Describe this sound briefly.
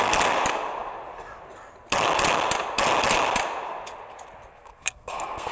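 Close, loud gunfire from a semi-automatic pistol, fired in quick strings of several shots with short pauses between strings, each string trailed by a ringing echo.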